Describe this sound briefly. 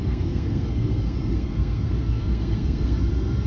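Steady cabin noise of a Boeing 737-800 heard from inside the cabin: a loud, even rumble of airflow and CFM56-7B engines, with faint engine tones drifting slowly in pitch.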